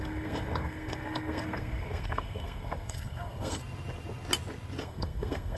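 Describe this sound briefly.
Chewing a mouthful of French toast cereal, close to the microphone, with a few sharp clicks.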